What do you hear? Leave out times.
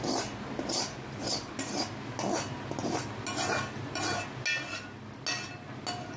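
Metal spoon scraping and knocking against a kadai, with a dozen or more irregular clinks and scrapes, some ringing briefly, as roasted grated coconut is scraped out onto a steel plate.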